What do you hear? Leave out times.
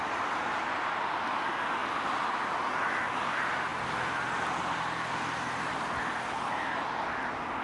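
Twin turbofan engines of a Cessna Citation Mustang (C510) business jet running at takeoff power through the takeoff roll and climb-out.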